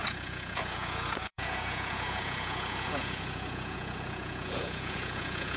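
Land Rover Defender off-roader's engine idling steadily while stuck in mud on a winch line, with a few faint clicks early and a very brief dropout in the sound just under one and a half seconds in.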